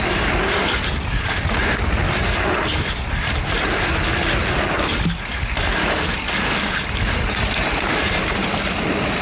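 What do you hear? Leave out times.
Wind rushing over a camera microphone as a mountain bike is ridden down a dirt trail, with the rumble and rattle of the tyres and bike over the bumps.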